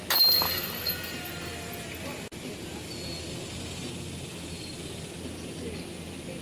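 A disc golf disc striking the hanging chains of a metal basket about half a second in: a sudden metallic clash of chains that rings on and fades. Steady outdoor background for the rest.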